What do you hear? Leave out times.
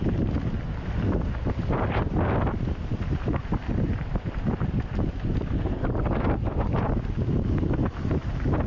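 Wind buffeting the microphone of a camera riding on a mountain bike at speed down a loose gravel trail, over the tyres crunching on gravel and the bike rattling over stones.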